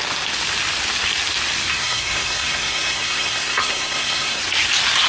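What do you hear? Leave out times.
Food sizzling and frying in a pan.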